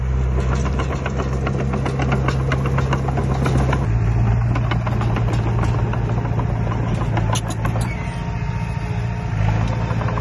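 Heavy construction machine's engine running steadily, its note shifting about four seconds in and again near the end, with frequent irregular clicks and clanks over it.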